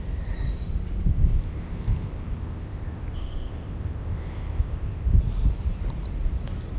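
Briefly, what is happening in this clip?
Wind buffeting the microphone.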